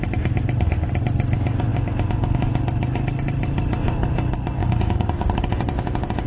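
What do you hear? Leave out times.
Small moped engine running steadily as the bike is ridden along a rough dirt track, with a fast, even exhaust chatter.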